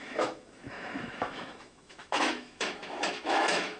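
The side panel of a Dell Precision 7810 workstation tower being unlatched and lifted off. A few light clicks come first, then a louder scraping clunk a little over two seconds in as the panel comes free, then more short knocks and a brief scrape.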